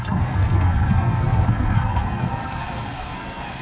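Underwater sound picked up by a submerged camera: a continuous rush of water with a low rumble and faint crackling, the rumble easing off in the second half.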